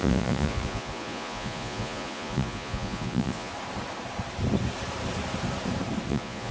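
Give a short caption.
Wind buffeting the microphone over steady outdoor noise.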